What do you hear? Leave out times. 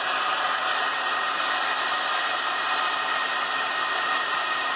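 Handheld hair dryer switching on and running steadily: an even rush of blowing air with a faint steady whine.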